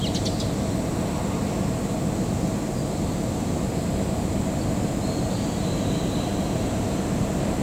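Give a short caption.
Steady low rumble and hum of a Shinano Railway 115 series electric train running slowly on a test run, even in level throughout, with a few faint high chirps of birds now and then.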